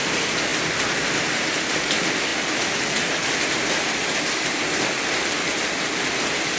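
Steady, even rain-like hiss with faint ticks scattered through it.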